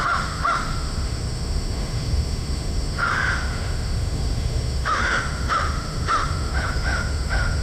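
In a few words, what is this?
crow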